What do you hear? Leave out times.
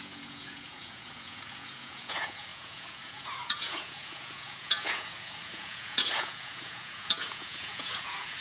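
Food sizzling and frying in a steel wok while a metal spatula stirs it, scraping and clanking against the pan.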